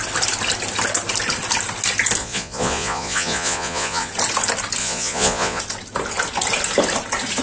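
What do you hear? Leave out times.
A hand mixing a runny batter of egg yolks, milk and melted butter in a plastic bowl: irregular sloshing and squelching of the liquid.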